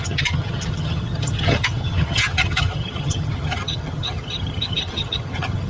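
Fabric rustling and light clicks as a jacket and its foam armor pads are handled, over a low steady rumble.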